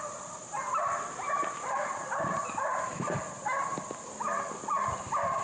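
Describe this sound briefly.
Hounds baying as they run a fox's trail.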